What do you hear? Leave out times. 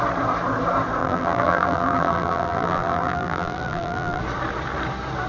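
Electric drive motor of a Puli microcar whining as it pulls away uphill on snow.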